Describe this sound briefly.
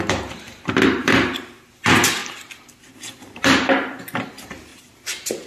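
Hands tugging and prying at the plastic valve cover of a Ford 5.0L Coyote V8, which is still held on by its seals: irregular clicks, knocks and rattles, with a handful of louder thunks.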